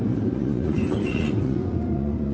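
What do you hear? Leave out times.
Cabin noise of a Karsan Bredamenarinibus Avancity+ L CNG city bus under way: a steady engine and drivetrain rumble with a whine that glides up and down in pitch as the bus speeds up and slows, and occasional rattles and clicks from the body.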